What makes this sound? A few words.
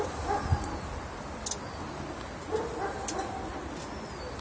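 pigeon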